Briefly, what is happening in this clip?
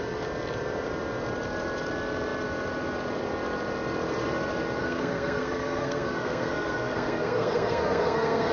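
Motor of a 3D-printed RC snow blower whining steadily as it chews through snow, its pitch dipping and recovering with the load.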